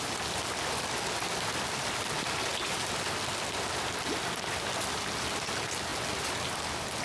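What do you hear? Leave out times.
Steady light rain: an even hiss with faint, scattered drop ticks.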